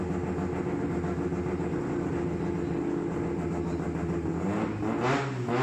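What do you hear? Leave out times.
Turbocharged Mazda engine in a Nissan Champ 1400 bakkie idling.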